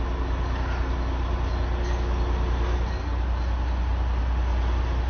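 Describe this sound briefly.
Crane truck's engine running steadily with a low drone as it drives the crane through a lift of a suspended 450 kg spa.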